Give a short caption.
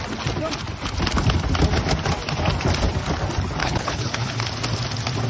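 A net crammed with live fish thrashing and splashing at the water's surface: a dense, continuous patter of slaps and splashes, like heavy rain.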